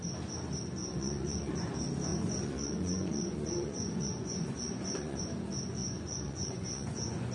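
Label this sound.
cricket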